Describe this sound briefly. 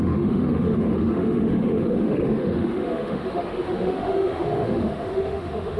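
Road and tyre noise heard from inside a car.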